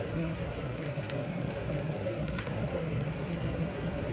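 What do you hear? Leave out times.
Food cooking on the stove: light bubbling and crackling, with scattered small clicks, over a steady low hum.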